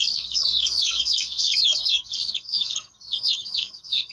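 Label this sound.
chick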